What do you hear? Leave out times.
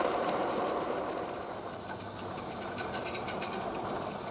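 Small live-steam garden-railway locomotive hauling a long train of vans: a steady rattling run of wheels on the rails, with steam exhaust.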